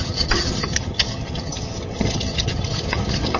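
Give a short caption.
Hand-held wire brush scrubbing a metal coolant passage on a Volvo B5 bus engine: a run of quick rasping strokes, scouring off dark deposits and old gasket residue to leave a clean, flat sealing surface.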